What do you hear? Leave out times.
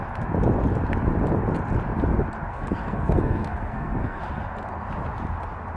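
Footsteps of a person walking across dry, dead grass, irregular soft thuds over a steady background hiss.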